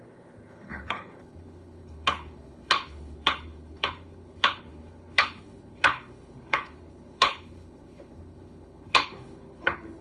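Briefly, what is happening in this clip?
Kitchen knife chopping on a cutting board.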